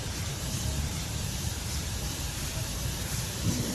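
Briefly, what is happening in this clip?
Air-fed gravity spray gun hissing steadily as it sprays paint.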